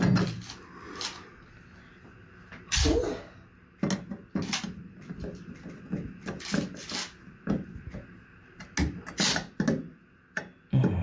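Screwdriver driving a screw into a metal ceiling-fan mounting bracket: scattered clicks and scrapes of metal on metal, with two sharp knocks about two and a half and nine and a half seconds in.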